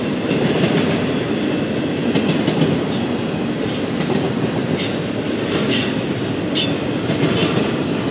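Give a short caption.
Double-stack intermodal container train rolling past: a steady heavy rumble and clatter of steel wheels on rail.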